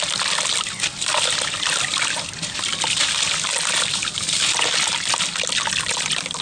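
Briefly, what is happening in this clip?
Soaked sand-cement chunk crumbling in hands under water: dense gritty crackling of breaking cement, with water sloshing and trickling.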